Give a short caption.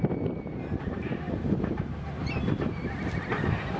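Steady low rumble of wind on the microphone.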